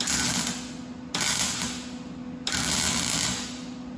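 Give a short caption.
MIG welder laying spot welds through two layers of sheet steel, joining an outer wheel well to the inner wheel tub.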